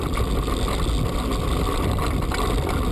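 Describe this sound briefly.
Mountain bike riding over a rough, loose-stone track: a continuous rumble and rattle from the tyres and bike over the stones, with heavy wind noise on the microphone.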